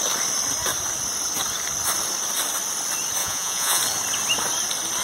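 Steady, high-pitched drone of an insect chorus, with a faint click about three and a half seconds in.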